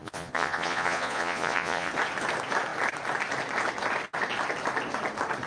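Audience applauding: many hands clapping in a dense, steady patter that starts about half a second in.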